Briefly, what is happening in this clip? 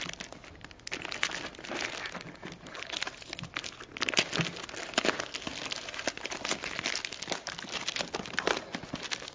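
A black plastic courier mailer bag being torn open and crumpled by hand: continuous crinkling with sharp crackles and tears.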